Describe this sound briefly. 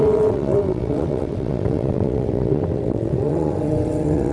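Kawasaki Ninja sport bike with an aftermarket Yakuza exhaust, revving high through the gears on the move. The pitch climbs and holds high, dipping briefly at several upshifts before climbing again.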